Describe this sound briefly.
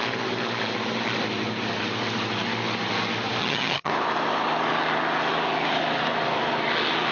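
Unlimited hydroplane racing boats at full speed, their engines sounding like aircraft, with a loud wash of spray; the engine pitch rises and falls as boats pass.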